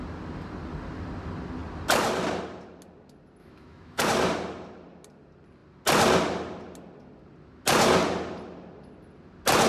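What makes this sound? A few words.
pistol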